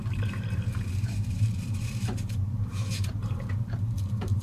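Gillette Labs heated razor's five-blade cartridge scraping through lathered stubble in several short, irregular strokes, over a steady low hum.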